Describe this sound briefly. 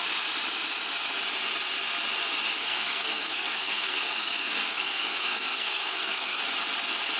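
An RC car's electric motor and gear train running steadily at high speed, spinning a 12-volt DC motor as a generator, with a constant high whir. This is the self-charging setup under load, feeding a battery through a balance charger at about 3 to 4 amps.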